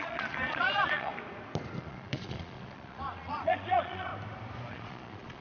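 Players shouting to each other across an outdoor football pitch, with a few sharp thuds of the football being kicked, the clearest about one and a half and two seconds in.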